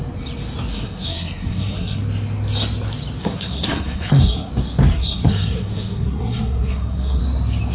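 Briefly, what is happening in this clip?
Small birds chirping over and over throughout.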